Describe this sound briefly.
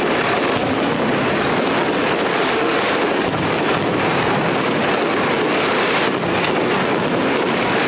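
Aerial firework shells bursting in a dense, unbroken barrage with crackling, loud throughout.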